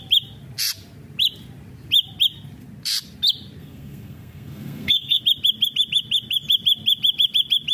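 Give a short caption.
Ashy drongo singing vigorously.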